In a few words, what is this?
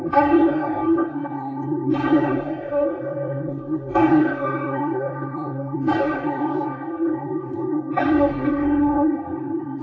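church bell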